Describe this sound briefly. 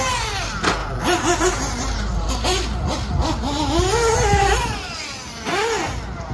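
Small high-revving engine of a Hot Bodies D819RS 1/8-scale nitro buggy, its pitch rising and falling again and again as the throttle is opened and closed.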